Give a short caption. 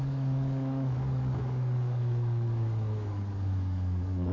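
Car engine heard from inside the car during a hard lap.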